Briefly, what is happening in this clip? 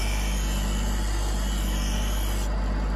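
Steel knife blank, cut from an old high-carbon band saw blade, being ground against the wheel of a motor-driven bench grinder.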